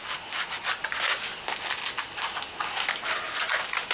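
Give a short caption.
Handling noise from a magnet-fishing magnet and its packaging: an irregular string of sharp clicks, taps and crinkles.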